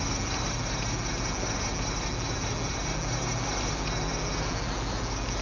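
Twin Yamaha 150 outboard motors running steadily at trolling speed, a constant low drone with the wake's churning water rushing behind the boat.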